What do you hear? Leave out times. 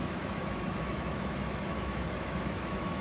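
Steady cabin noise inside the cargo hold of an Indian Air Force C-17 Globemaster III transport: an even rush of engine and air noise, heaviest in the low end, with a thin steady whine over it.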